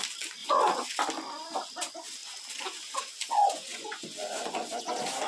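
Chickens clucking, short calls scattered throughout, with a longer drawn-out call near the end.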